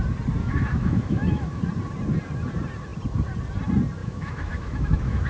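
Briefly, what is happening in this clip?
A flock of geese honking continuously, many calls overlapping, over a low uneven rumble.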